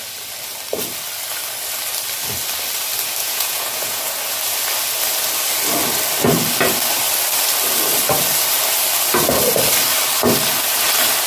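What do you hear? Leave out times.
Green peas and broccoli sizzling in hot oil in a frying pan, the sizzle growing louder.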